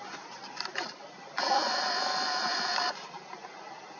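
A small electric motor whirring steadily for about a second and a half, starting and stopping abruptly. A few light clicks come just before it.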